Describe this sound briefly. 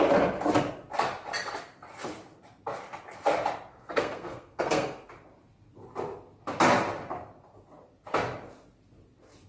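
Things being handled inside an open refrigerator: jars, bottles and containers knocking and scraping against its shelves and door in irregular clatters.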